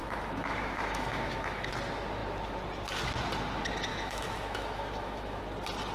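Badminton rally: rackets striking the shuttlecock in sharp cracks, the loudest a quick pair about two and a half seconds in and another pair near the end, over a faint steady tone.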